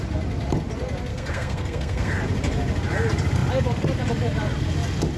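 A heavy cleaver chopping through fish chunks into a wooden block: about four sharp chops, irregularly spaced, the last two close together near the end. A steady low engine hum runs underneath.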